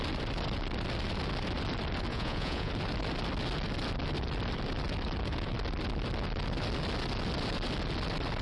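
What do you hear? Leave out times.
Loud, steady rush of wind and road noise from a car driving at highway speed, filmed at the side window with heavy wind buffeting the microphone.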